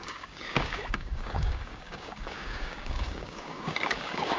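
Water sloshing and splashing unevenly as a person wades through a creek, with scattered splashes from each step.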